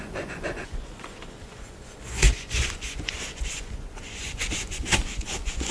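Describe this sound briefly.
A large kitchen knife cutting into a dragon fruit on a wooden chopping board, the cuts through the skin coming as runs of short sharp clicks, with a Samoyed panting close to the microphone.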